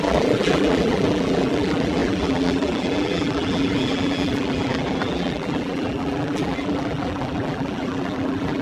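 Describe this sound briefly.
A steady engine hum.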